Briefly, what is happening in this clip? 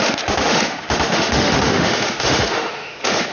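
Heavy gunfire in a firefight, with rapid bursts of automatic fire and rifle shots.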